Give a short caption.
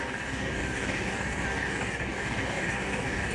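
Small vintage tractor's diesel engine running steadily under load while towing a loader wagon, with a steady high whine over the engine note.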